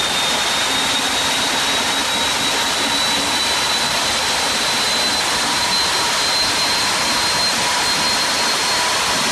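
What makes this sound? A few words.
turboshaft engine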